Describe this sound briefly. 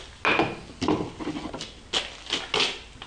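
Plastic paint cup of a gravity-feed spray gun being twisted and handled, giving a series of short clattering and clicking bursts.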